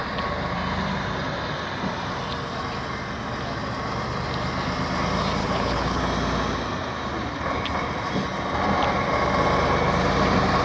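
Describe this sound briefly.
Heavy diesel engine of a multi-axle off-road trial truck working under load through rough ground.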